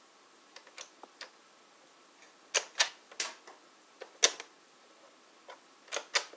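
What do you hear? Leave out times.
Mechanical piano-key buttons of a Sanyo M-W15K boombox's cassette deck being pressed and released: a scattered series of sharp plastic clacks.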